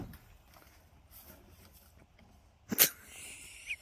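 Metal-framed feeder trough knocking as it is shifted: a soft knock at the start and one sharp clank about three seconds in, with little else between.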